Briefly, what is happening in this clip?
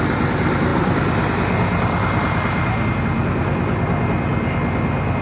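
A truck-mounted well-drilling rig's engine running steadily, a constant mechanical drone with a faint high whine.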